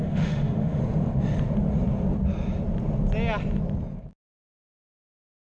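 Wind and road noise buffeting the microphone of a bicycle-mounted camera while riding, a heavy low rumble, with a brief voice about three and a half seconds in. The sound cuts off suddenly after about four seconds.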